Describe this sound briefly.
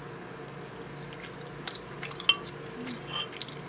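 A person eating kimchi stew with a spoon.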